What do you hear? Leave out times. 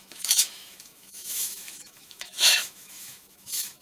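Small craft scissors snipping paper, a few sharp clicks with a paper rustle between them.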